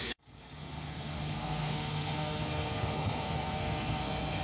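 Steam hissing steadily from the 1915 Kerr Stuart steam locomotive 'Joffre', with faint steady tones underneath. The sound cuts out briefly about a third of a second in, then swells back and holds steady.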